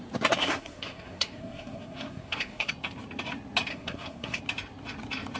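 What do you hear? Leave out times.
Small irregular metal clicks and taps as lug nuts are threaded by hand onto the wheel studs of a steel donut spare tire.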